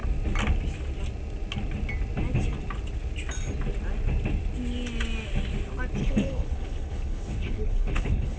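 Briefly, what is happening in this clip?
Steady low rumble of a passenger train running along the track, heard from inside the carriage, with voices talking now and then.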